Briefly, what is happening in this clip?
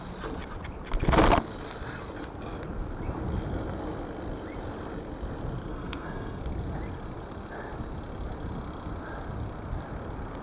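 Bike riding heard from a chest-mounted action camera.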